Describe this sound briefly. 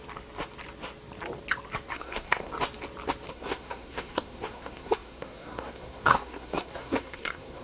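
Close-miked biting and chewing of large, firm green grapes (apple grapes): a steady run of crisp crunches and small wet clicks as each grape is bitten through and chewed.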